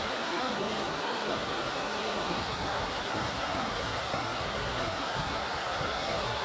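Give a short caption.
Waterfall pouring into a rock plunge pool.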